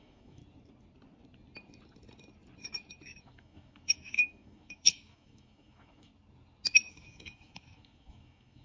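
Metal spoon clinking against a small ceramic bowl as it scoops caramel custard. About half a dozen short, ringing clinks: a cluster between two and a half and five and a half seconds in and a close pair about seven seconds in.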